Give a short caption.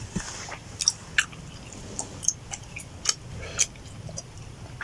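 Gum chewing with the mouth open.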